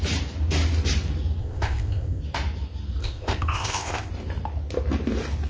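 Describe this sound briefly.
A person biting into and chewing a crispy fried taquito close to the microphone: a series of short, sharp crunches, over a steady low hum.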